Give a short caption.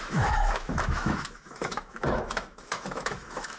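Mechanic's tools clicking and knocking on metal.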